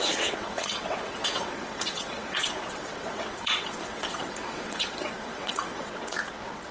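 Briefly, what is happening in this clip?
Close-up eating sounds: wet chewing and lip smacks, with fingers squishing fried fish and rice mixed with curry, in scattered short clicks. One sharper smack comes a little past the three-quarter mark.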